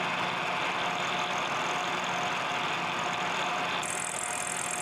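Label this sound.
milling machine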